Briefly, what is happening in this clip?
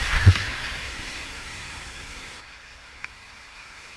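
Whitewater rushing over rocks around a kayak running a steep boulder rapid.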